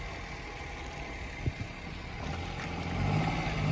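Suzuki Alto's small three-cylinder engine running steadily with a low hum, growing louder near the end.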